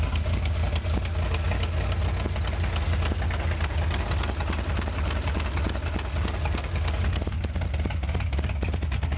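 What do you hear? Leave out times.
A Chevrolet gasser's engine running with a heavy, loud rumble.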